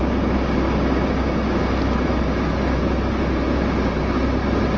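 Steady outdoor background noise: a constant low rumble under an even hiss, with no distinct events.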